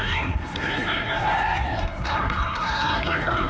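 Indistinct overlapping voices of spectators talking and calling out, with one louder call falling in pitch about one and a half seconds in, over a steady low rumble.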